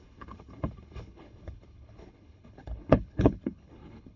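Plastic clicks and knocks from hands working the factory dash speaker and its wiring plug, feeling for the connector's push tab. The sounds are scattered, with a few louder knocks about two and a half seconds in and again near the end.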